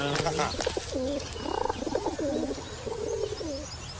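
Pigeon cooing: a series of low, repeated coos about a second in, following a brief voice at the start.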